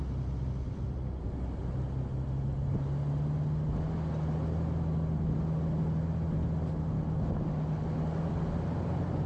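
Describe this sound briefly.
Toyota Land Cruiser 80 Series's 4.5-litre straight-six engine running and pulling away slowly.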